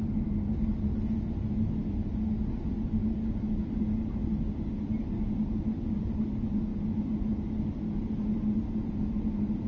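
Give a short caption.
Steady drone of an airliner cabin after landing, with a low, even hum.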